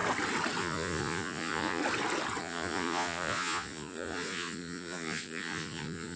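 Shallow river water rushing and splashing around a person wading through it, loudest for the first four seconds and then easing.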